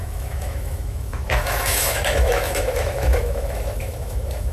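Plastic three-tier cat ball-track toy rattling as it is moved, its balls rolling and clicking around the tracks, starting about one and a half seconds in and dying down near the end.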